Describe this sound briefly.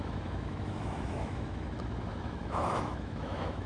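Motorcycle engines idling and running at low speed, a steady low engine sound.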